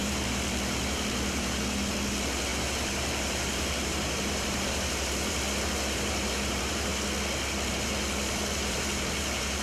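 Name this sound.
aircraft engine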